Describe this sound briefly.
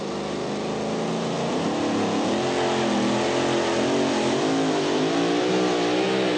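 Supercharged engines of super modified two-wheel-drive pulling trucks running at full throttle while dragging a pulling sled. The engine note wavers and climbs through a long pull.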